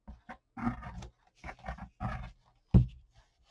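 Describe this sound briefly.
A cardboard box being handled on a tabletop: rubbing and scraping of cardboard.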